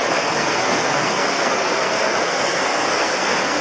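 Steady, even rushing of muddy floodwater running over rocks.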